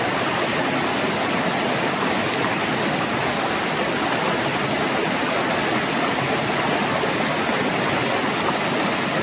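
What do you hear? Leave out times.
Shallow mountain forest creek flowing over rocks: a steady, even rush and babble of water.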